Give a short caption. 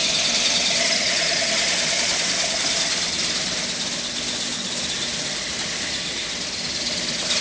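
WowWee Dragonfly RC ornithopter in flight.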